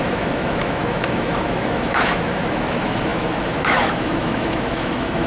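A slotted spoon stirring wet chopped tomato, onion and cilantro in a pot of homemade salsa, over a steady hiss. The spoon knocks sharply against the pot a few times: once about two seconds in, again near four seconds, and twice at the end.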